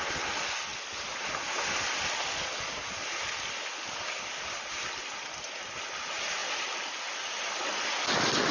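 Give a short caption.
Water rushing and splashing along the hull of a sailing yacht under sail, with wind buffeting the microphone.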